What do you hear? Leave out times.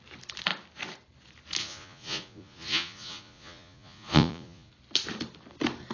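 A big blue slime, made from three slimes combined, being squeezed and folded by hand, giving a string of irregular short pops and squelches.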